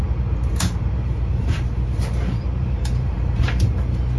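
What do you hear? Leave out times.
Steady low engine hum.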